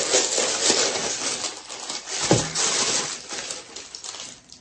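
Tissue paper rustling and crinkling as a shoe box is rummaged through by hand, with small taps and clicks throughout and a brief falling squeak about halfway. The rustling dies away near the end.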